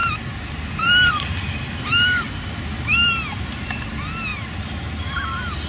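Frightened feral kittens meowing repeatedly, high-pitched calls that rise and fall, about one a second.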